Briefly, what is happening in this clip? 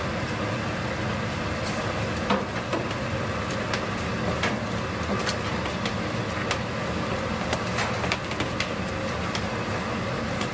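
Large pot of thin wheat noodles at a rolling boil, a steady rushing noise, with scattered clinks and knocks of utensils against the metal pot.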